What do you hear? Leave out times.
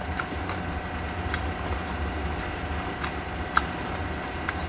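Close-up eating sounds of a person chewing food eaten by hand, with many small scattered mouth clicks, over a steady low hum.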